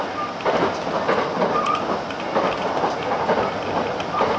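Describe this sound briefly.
Cabin of a JR West 681-series electric limited express train running at speed, a steady rumble of wheels and car body with irregular knocks of the wheels over rail joints.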